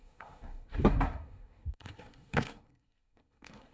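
A few dull thuds and knocks: a heavy one about a second in, then three smaller, sharper ones spread through the rest.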